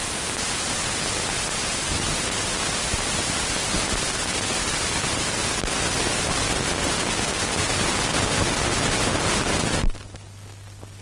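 Steady hiss of an archival newsreel film transfer with no soundtrack, broken by a sharp click about five and a half seconds in and a louder click near the end. After the second click the hiss cuts off, leaving a faint low hum.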